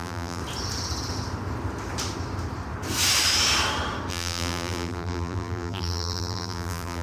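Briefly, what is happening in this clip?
A weightlifter breathing hard under a loaded barbell during back squats.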